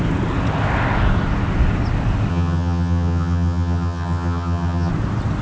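Steady low engine rumble of a ship under way, with a brief rushing swell about a second in.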